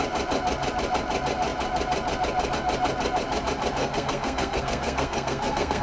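Electric sewing machine running steadily, sewing a zigzag stitch along the edge of sheer fabric, its needle going in a fast, even rhythm.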